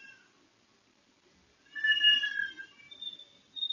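A faint animal cry about two seconds in, lasting under a second, followed by two brief high notes near the end, against near silence.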